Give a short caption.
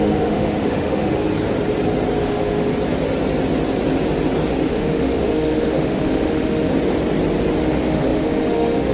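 QD-600SA copper wire granulator and separator line running while processing scrap wire: a steady machine drone with a hum of several steady tones.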